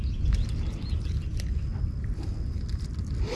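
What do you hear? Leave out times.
Wind rumbling on the microphone outdoors.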